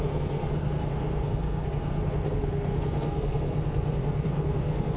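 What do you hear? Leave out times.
Semi-truck diesel engine and road noise heard from inside the cab, a steady low drone while cruising at highway speed.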